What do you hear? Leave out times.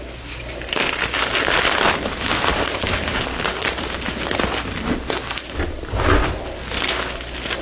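Blocks of gym chalk crushed and crumbled between the fingers: dry, crunchy crumbling in repeated bouts.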